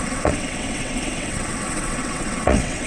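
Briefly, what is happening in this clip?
A metal fidget spinner being spun and handled on a glass tabletop, making bursts of rapid clicking ticks.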